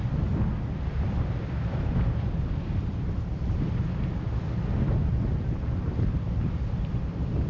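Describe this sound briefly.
Steady, heavy wind buffeting the microphone on the open deck of a moving river boat, with water rushing past the hull underneath.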